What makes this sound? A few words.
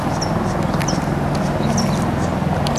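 footsteps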